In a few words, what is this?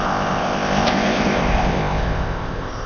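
emergency vehicle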